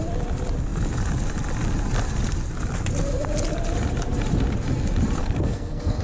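Wind buffeting the microphone and a steady low rumble as an e-bike rides over a rough dirt trail, with scattered knocks and rattles from the bumps. Twice a short rising whine comes from the bike's 48 V, 250 W rear hub motor under throttle.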